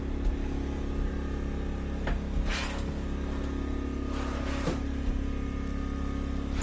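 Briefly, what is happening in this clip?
Generator running with a steady drone, with two brief sliding swishes from kitchen drawers on ball-bearing slides being worked.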